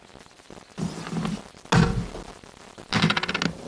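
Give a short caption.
Backgammon checkers clicking as they are set down and moved on a wooden board, with dice thrown onto the board and clattering in two quick runs of rattles.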